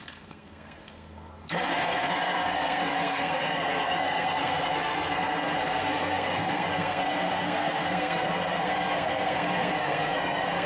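Drill press starting abruptly a little under two seconds in, then running steadily as a twist bit held in a homemade extension rod drills into a steel block.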